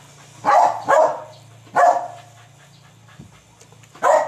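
Dog barking: five sharp barks, a pair about half a second in, a single bark soon after, and another pair near the end.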